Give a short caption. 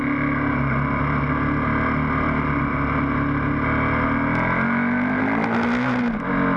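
KTM 1290 Super Duke's big V-twin engine under hard riding, its note climbing and falling over and over as the throttle opens and closes, with a few sharp breaks where the pitch jumps.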